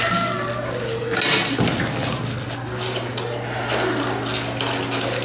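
A single sharp clink of a steel podiatry instrument, the nail nipper, about one and a half seconds in, over a low steady hum that stops near the end.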